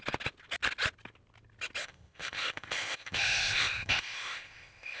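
Cordless drill driving a #8 machine screw into a hole in a plywood insert: a string of light clicks and small knocks, then the drill motor runs for about a second, three seconds in.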